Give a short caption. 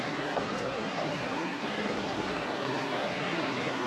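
James River water rushing steadily past the bridge piers below, a continuous even rush with no let-up.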